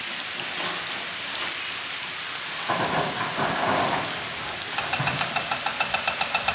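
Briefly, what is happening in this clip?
Steady rain falling.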